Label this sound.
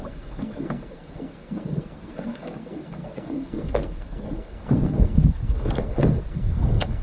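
boat hull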